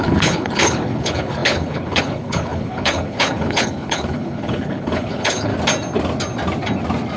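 Empty steel tractor trailer rattling and clanking over a rutted dirt track as it is towed, in irregular sharp knocks a few times a second over a low rumble from the Sonalika DI 750 tractor. The knocks grow fainter as it pulls away.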